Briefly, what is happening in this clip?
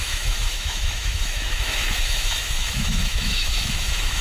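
Steady rushing hiss of wind on the microphone together with the scrape of a board sliding over snow during a run down the slope, with a low rumble throughout.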